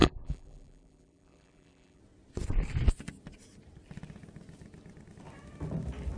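Cats playing on a wooden floor right at the camera: two sharp knocks at the start as a cat bumps the camera, a louder clattering scuffle about three seconds in, then softer scuffling.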